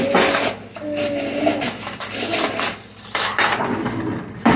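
A metal spoon clinking and clattering against dishes in a handful of sharp knocks, the loudest near the end.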